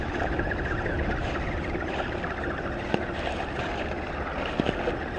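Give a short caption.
Electric motor and geared drivetrain of an Axial SCX10 RC crawler whining steadily as the truck crawls slowly through grass.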